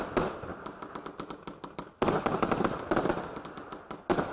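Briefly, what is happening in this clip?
A 108-shot firework cake firing.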